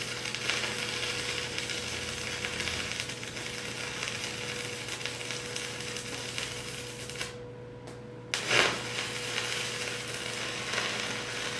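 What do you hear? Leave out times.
Stick arc welder running a bead where a steel post meets a steel beam.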